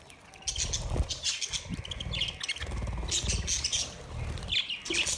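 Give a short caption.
A flock of budgerigars chattering and chirping continuously in dense, overlapping warbles while they feed, with brief bursts of wing flapping and low thumps as birds flutter about.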